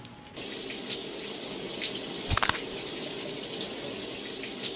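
Shower running, a faint, steady hiss of spraying water that starts about half a second in. A single soft knock comes about two and a half seconds in.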